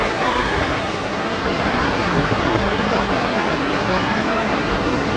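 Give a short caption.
Steady rush of a fast river running over rapids.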